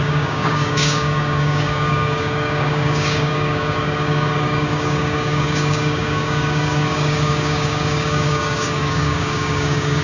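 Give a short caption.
Steady mechanical drone of kitchen equipment.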